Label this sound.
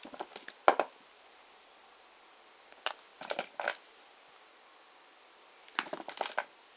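erasers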